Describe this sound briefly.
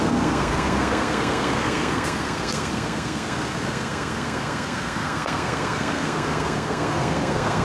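Steady outdoor background noise with no speech.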